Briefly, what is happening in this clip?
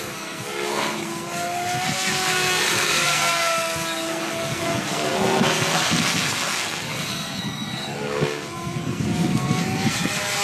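SAB Goblin 500 electric radio-controlled helicopter flying 3D aerobatics at low head speed. The rotor and motor whine keeps rising and falling in pitch and loudness as the helicopter manoeuvres.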